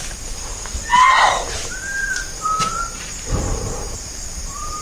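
Short, clear whistled notes, each about half a second long, come at uneven gaps, the last one rising in pitch. A steady high chirring of night insects runs underneath. About a second in there is a brief, louder call-like sound.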